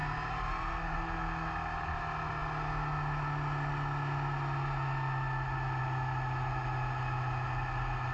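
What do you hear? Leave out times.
BMW S1000R's inline-four engine running under way.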